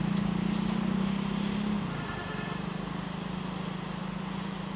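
A steady low engine drone, a little louder for the first two seconds and then holding steady.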